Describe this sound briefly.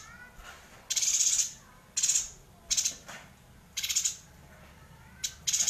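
Yuhina calling.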